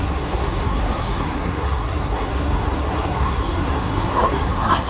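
Steady low outdoor rumble, like distant traffic and wind. A few short high-pitched calls that bend up and down come in near the end.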